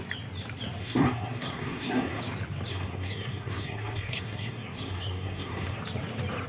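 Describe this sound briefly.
Ground corn feed being scooped by hand from a woven plastic sack and poured into a plastic bucket: the sack rustles and the meal pours softly.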